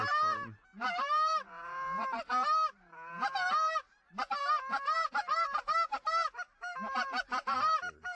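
Hunters' goose calls blown in a fast, steady run of short honks and clucks, with a brief pause about halfway through.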